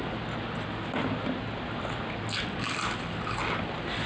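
Close-up eating sounds of rice and curry eaten by hand: chewing and wet mouth noises, with one sharp click about a second in and a run of crackly clicks in the second half.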